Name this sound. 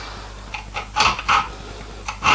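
hand file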